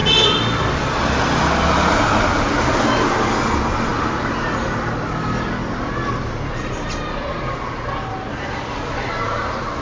Katamon, Jerusalem, Israel - School and birds
Elementary school recess, passing traffic, overhead jet, birds (swifts, sparrows, and blackbirds among others)
11 March, 13:00